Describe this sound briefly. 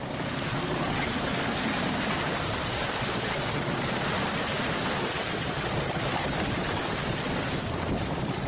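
Wind buffeting the microphone over the steady wash and splash of choppy sea water against the side of a fishing boat, where a hooked mahi-mahi is thrashing at the surface.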